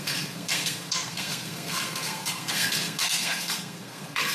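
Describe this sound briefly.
Metal spatulas scraping and clacking on a steel teppanyaki griddle as fried rice with egg and vegetables is turned and chopped, with many quick strokes over a steady sizzle of the rice frying on the hot plate.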